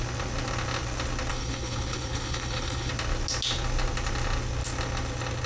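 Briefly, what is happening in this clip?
Water dripping from a leaking sink: about nine sharp, irregular drips.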